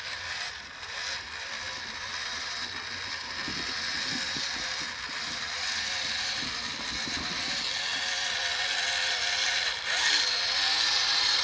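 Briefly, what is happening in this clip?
Electric motor and gearbox of a WPL B36 Ural 4320 6x6 RC truck whining as it drives, the pitch wavering up and down with the throttle.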